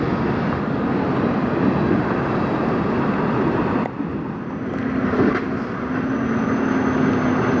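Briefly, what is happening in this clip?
Diesel semi-truck engines running as the tractors pull through a lot, with tyre and road noise.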